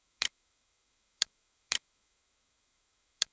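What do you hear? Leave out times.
Computer mouse button clicking.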